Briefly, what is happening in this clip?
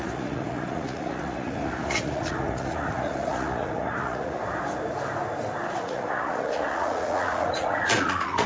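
Steady city street traffic noise.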